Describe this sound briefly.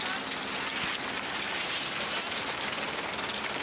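Steady wind and water noise from sailing dinghies on open water, over a low steady engine drone.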